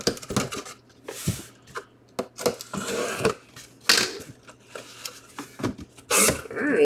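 Cardboard box being handled and opened: cardboard scraping and rubbing with many scattered knocks and clicks, one sharp knock a little before four seconds in.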